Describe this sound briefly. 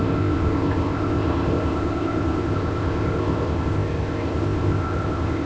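Tractor diesel engine running steadily while pulling a plough through stubble. Its pitch dips slightly.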